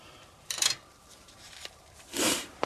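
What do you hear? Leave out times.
Gloved hands handling a small new sealing washer and its plastic packaging, cut open with scissors: scattered small clicks and rustles.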